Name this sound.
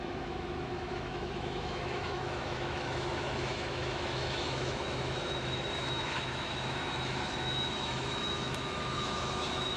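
train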